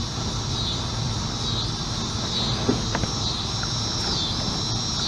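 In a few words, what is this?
insects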